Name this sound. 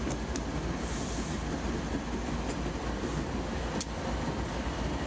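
freight train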